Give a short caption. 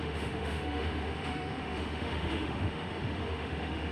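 Freight train of BTPN bogie tank wagons rolling past, a continuous rumble of steel wheels on the rails that slowly grows quieter, with scattered sharp wheel clacks.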